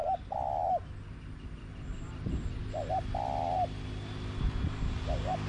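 Spotted dove cooing its phrase three times, about every three seconds: a quick two-part note followed by a longer held coo. Underneath, the low hum of a passing vehicle's engine grows louder toward the end.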